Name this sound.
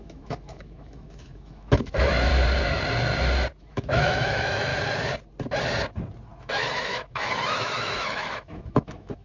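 food chopper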